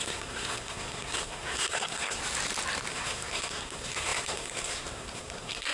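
Snowshoe binding straps being pulled and fastened by hand: a few short rasping, crinkling pulls, a pair about one and a half seconds in and the loudest near the end.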